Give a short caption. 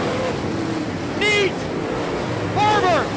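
A pack of super late model dirt-track race cars running flat out, their V8 engines droning together with pitch that wavers up and down as they race through the turn.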